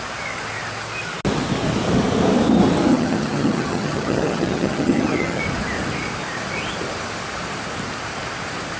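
Steady rain falling on a pond's surface. About a second in, a rumble of thunder breaks in suddenly, peaks twice and dies away over the next several seconds.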